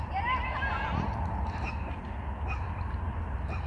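Wind buffeting the microphone, a steady low rumble, with a few high, gliding calls about half a second to a second in and a sharp click just before the end.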